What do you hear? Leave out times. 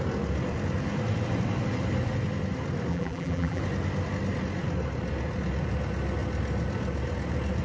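Scania DC09 five-cylinder diesel engine of a Scania K250 UB city bus, heard from inside the bus. It runs steadily, and its engine note changes a few times.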